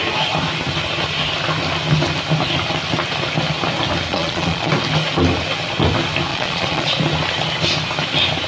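Batter-coated bread slices deep-frying in hot ghee in a kadhai: a steady sizzle with small crackles throughout. A couple of soft knocks about halfway through as a silicone spatula moves the slices in the pan.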